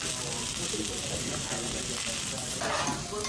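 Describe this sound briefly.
Fried rice sizzling on a hot teppanyaki steel griddle while metal spatulas chop, toss and scrape through it, with a few sharp scrapes and clicks of steel on the plate.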